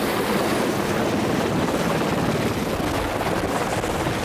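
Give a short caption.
Firefighting helicopter hovering low overhead with a water bucket slung below: steady, loud rotor and engine noise mixed with the rush of rotor downwash and water spray blowing across the microphone.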